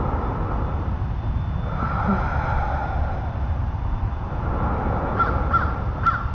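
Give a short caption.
Outdoor ambience with birds calling.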